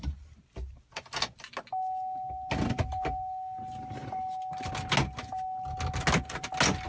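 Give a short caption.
Plastic dash trim bezel of a 2007–2013 Chevrolet/GMC full-size truck being pried and pulled off by hand: a string of sharp clicks, snaps and knocks as its retaining clips let go and the panel rattles against the dash.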